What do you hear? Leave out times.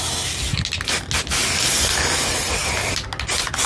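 Aerosol spray can being sprayed onto a steel knife blade: a long run of short hissing bursts.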